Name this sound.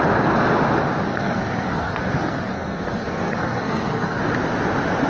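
stream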